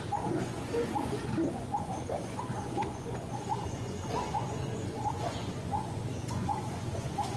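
A small animal's call: short, rising chirps repeated about twice a second, over a faint steady high whine.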